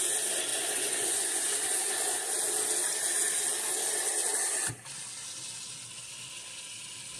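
Water from a kitchen faucet's spray head hissing and splashing into the plastic basket of a countertop ice maker. About two-thirds of the way through it drops suddenly to a quieter, steady hiss.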